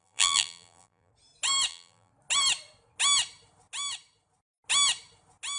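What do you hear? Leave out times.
A parrot squawking over and over.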